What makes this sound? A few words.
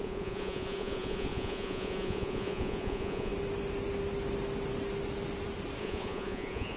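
CNC router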